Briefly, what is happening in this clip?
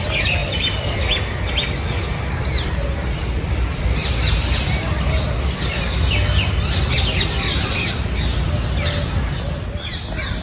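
Many short, high chirps and squeaks from a daytime roost of flying foxes (Indian fruit bats) hanging in the trees, thickening in bouts, over a steady low wind rumble on the microphone.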